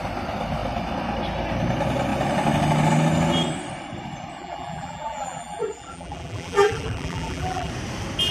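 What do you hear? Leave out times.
Large coach diesel engines running as the buses idle and move through a bus terminal, amid traffic noise.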